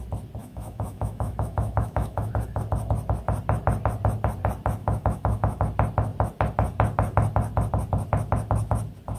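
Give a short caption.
Black colour pencil shading on drawing paper.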